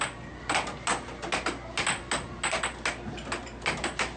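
Air hockey puck and mallets clacking in a fast rally: sharp plastic clicks, about three a second, unevenly spaced.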